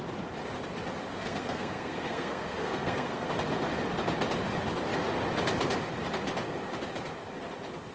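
British Rail diesel multiple unit passing, a rumble of wheels on track that builds to its loudest about five seconds in. A short run of clicks at the peak, then it fades away.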